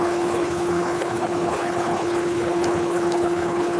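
Steady hum and hiss of a frying kitchen, with a few faint crisp ticks as a freshly fried sanzi dough twist is chewed.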